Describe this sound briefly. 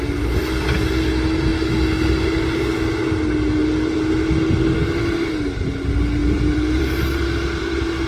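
Escorts Digmax II backhoe loader's diesel engine running as the machine drives across the riverbed.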